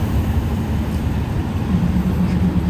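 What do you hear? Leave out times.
Diesel railcar engine idling with a steady low hum.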